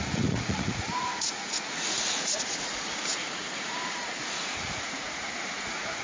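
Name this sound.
wind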